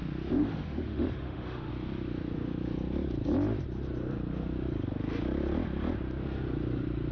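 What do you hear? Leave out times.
Four-stroke dirt bike engine under hard riding, its revs rising and falling continuously as the rider works the throttle. Scattered short clattering knocks run through it.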